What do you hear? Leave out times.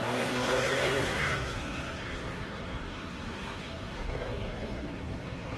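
Racing motorcycles on a grass track, engines revving up and down and swelling as riders pass.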